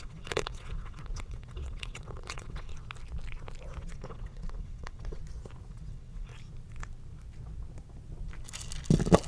Marble Rock Way, Monroe, GA, USA - Cat Eating Breakfast
After meowing and scratching at the door for 10 minutes, the cat finally gets her owner to wake up and give her her breakfast. She eats it quick, even if she got distracted by a noise out in the hallway for a few seconds, and seems to enjoy every bite. I sat on the floor with her, placing a small mic behind her food dish to record this.
Georgia, United States of America